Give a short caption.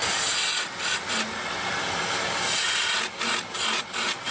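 Wood lathe turning: a hand-held turning chisel cutting a spinning wooden spindle, a continuous scraping rasp of shavings being peeled off, rising and falling in loudness as the blade is worked along the piece.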